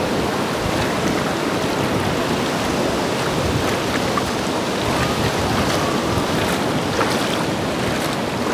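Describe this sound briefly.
Sea surf washing onto a sandy beach, a steady rushing noise, with wind on the microphone.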